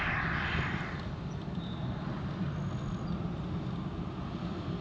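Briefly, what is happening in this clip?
Airbus A320-214's CFM56 jet engines running at taxi power, a steady low rumble with a broad hiss.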